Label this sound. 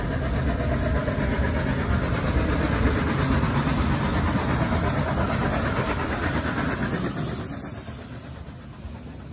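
train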